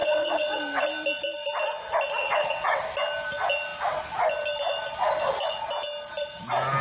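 Many bells on a passing flock of sheep clanking and ringing irregularly, several at once, with the odd sheep bleat.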